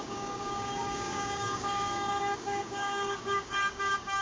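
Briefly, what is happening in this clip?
A vehicle horn sounding from the passing convoy of tractors and trucks: one held note.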